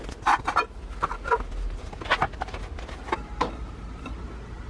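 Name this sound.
metal polishing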